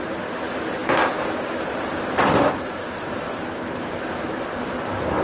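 Tools being handled in a socket tray on a workbench: two short clattering rattles, about a second in and again, louder, about two and a half seconds in, over a steady background hiss with a faint high whine.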